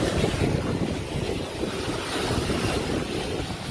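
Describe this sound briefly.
Ocean waves breaking and washing up a sandy beach, with wind buffeting the microphone.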